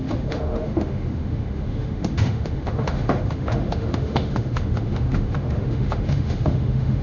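Irregular clicks and knocks of bakery work, a few a second, over a steady low hum.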